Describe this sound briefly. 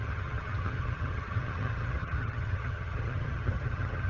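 Honda Silverwing 600 maxi-scooter cruising at a steady road speed: constant wind rumble over the microphone, with the parallel-twin engine and drive running evenly underneath.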